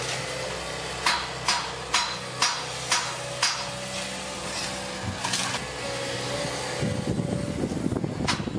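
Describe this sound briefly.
JCB tracked excavator engine running steadily while its demolition grab breaks and shifts brick and concrete rubble, giving repeated sharp knocks and cracks.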